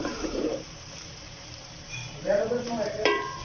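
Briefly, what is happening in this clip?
A spatula stirring minced meat, bitter gourd and peas in a metal pan, clinking and scraping against the pan several times, over a steady sizzle of the mix frying in oil.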